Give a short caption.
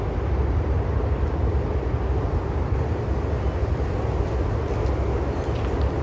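A freight train crossing a bridge.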